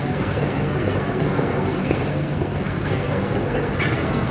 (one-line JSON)
{"title": "Galerie Platyz - galerie platyz, inner yard, afternoon", "date": "2011-06-21 16:00:00", "description": "a month later", "latitude": "50.08", "longitude": "14.42", "altitude": "206", "timezone": "Europe/Prague"}